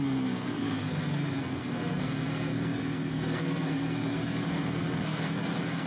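Engine of the MEGA-UAZ, a modified off-road UAZ truck on large mud tyres, pulling under load as it drives through shallow water toward a steep bank. The revs drop at the start, then hold fairly steady.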